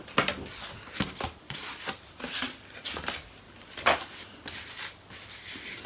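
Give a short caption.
A thin cardboard cereal box being handled and flexed: faint scattered rustles and soft knocks.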